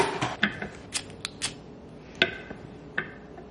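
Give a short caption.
Scattered light clicks and taps, a few with a brief ringing, from a small glass candle jar being handled and set down on a marble tray.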